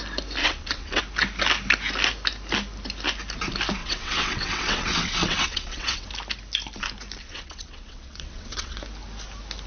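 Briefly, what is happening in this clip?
Close-miked chewing of a bite of cheesy shrimp gratin.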